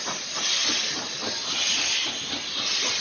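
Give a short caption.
Steam locomotive.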